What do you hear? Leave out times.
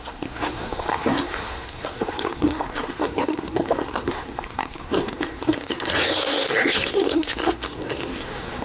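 Close-miked eating of raw chili-marinated shrimp: shells crackling as they are peeled by hand, and chewing. It comes as a steady run of small clicks and crunches.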